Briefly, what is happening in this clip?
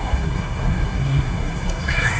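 A kitten meowing repeatedly.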